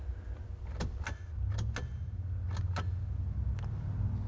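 Sharp clicks, about seven, irregularly spaced, from working the light switches of a 1990 Chevy truck while testing the high beams, over a low steady hum that swells about two seconds in.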